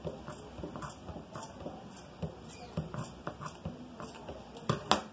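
Scissors snipping through thick cotton cord: a string of faint crunching clicks, with two louder clicks about four and a half seconds in.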